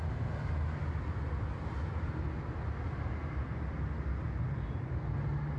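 Steady low rumble of street background noise, with no distinct events.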